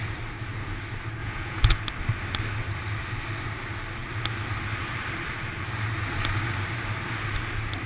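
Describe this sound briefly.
Wind rushing over a helmet-mounted camera, mixed with the hiss and scrape of snow sliding underfoot on a downhill run.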